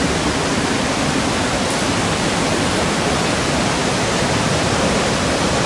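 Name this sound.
waterfall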